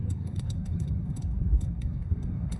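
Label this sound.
metal parts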